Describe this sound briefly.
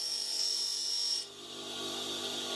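Bench grinder motor running steadily.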